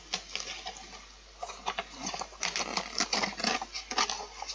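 Peel-off seal of a Pringles can being pulled back slowly, giving an irregular run of small crackles and ticks.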